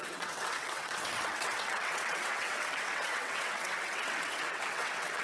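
Audience applauding, building up about half a second in and holding steady. At the very start the last of the boxing ring's bell dies away.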